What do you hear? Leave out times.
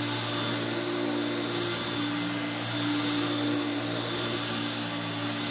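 Hoover Turbopower vacuum cleaner running with a steady motor whine.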